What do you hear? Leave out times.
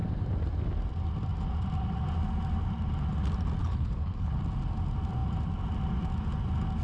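Wind rushing over a bike-mounted action camera's microphone at racing speed: a steady, heavy low rumble, with a faint steady whine and a few scattered clicks from the bike.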